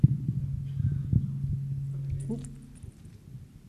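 Microphone handling noise: irregular low thumps and knocks over a steady low electrical hum through the PA, the hum cutting out about three seconds in.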